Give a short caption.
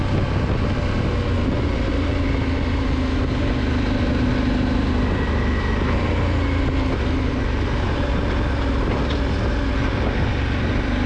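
Adventure motorcycle's engine running steadily while riding a dirt track, its pitch drifting gently up and down with the throttle under a steady rushing noise.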